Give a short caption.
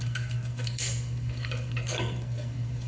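Flat-blade screwdriver prying steel-backed rear disc brake pads out of the caliper bracket, making a string of light, irregular metal clicks and clinks over a steady low hum.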